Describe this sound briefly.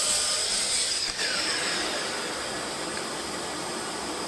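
Makita LS1219L 12-inch, 1800 W sliding compound miter saw running and cutting through a hardwood board. The motor starts abruptly and runs for nearly half a minute.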